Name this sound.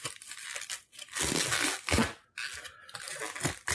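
plastic wrapping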